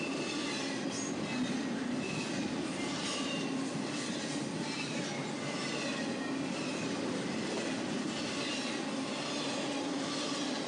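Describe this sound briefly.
Double-stack container well cars of a long freight train rolling past at speed: a loud, steady rumble and rattle of steel wheels on rail.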